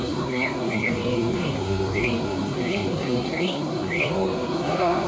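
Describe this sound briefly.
Small birds chirping.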